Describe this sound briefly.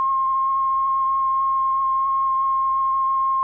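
Steady, high-pitched line-up test tone that accompanies colour bars on a video tape, one unchanging pitch that starts and cuts off abruptly. A faint low hum sits beneath it.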